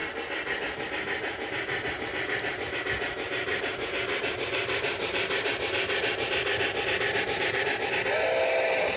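Steam locomotive running steadily, a continuous rushing chuff. Near the end comes one short blast of a chime whistle, several notes sounding together for under a second.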